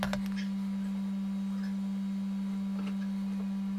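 Steady electrical hum on one low tone, with a few short clicks about a quarter of a second in.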